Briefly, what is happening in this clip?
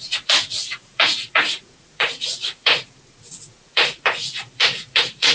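Chalk writing on a blackboard.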